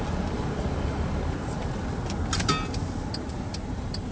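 Steady low rumble of the Volkswagen Amarok Canyon's 3-litre V6 turbo diesel and its tyres, heard from inside the cab while cruising on the road. A few faint short ticks come in the second half.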